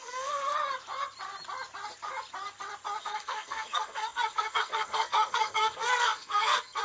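Hen clucking: one drawn-out wavering call about half a second in, then a fast, steady run of clucks, about four or five a second, that grows louder toward the end.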